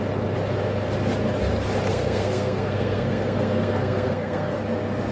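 A steady mechanical hum, even throughout, with a constant low drone beneath it.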